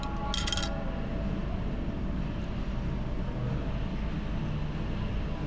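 Steady low rumble of room noise, with a short, sharp clatter about half a second in.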